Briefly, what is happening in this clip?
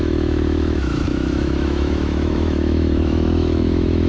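Off-road vehicle engine running at a steady speed while on the move.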